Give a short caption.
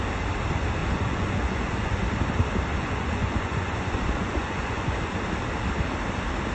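Steady in-cabin noise of a car driving: a low, even rumble from the tyres and engine.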